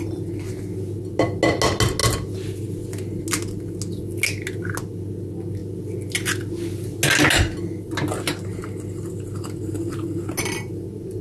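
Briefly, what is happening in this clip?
A metal spoon and a coil whisk clinking and tapping against a glass jar and a glass mixing bowl during mixing, in scattered single clicks and short clusters.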